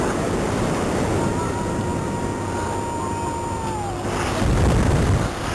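Wind rushing and buffeting over the microphone as the Mondial Turbine ride swings the camera through the air, with a thin steady tone in the background; a heavier gust of wind about four and a half seconds in.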